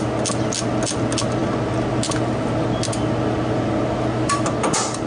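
Ratchet wrench clicking in short runs as the mounting bolts of an old Tecumseh refrigeration compressor are loosened, light metallic clicks several a second at first, then a few more near the end, over a steady background hum.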